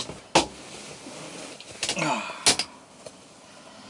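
A handful of short, sharp clicks and crackles from objects being handled. The loudest come about half a second and two and a half seconds in.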